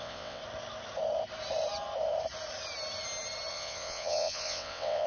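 Electric drive motors and gearboxes of a Huina radio-controlled toy bulldozer whining as it crawls over gravel, in repeated bursts, the whine gliding up and down in pitch as it is driven.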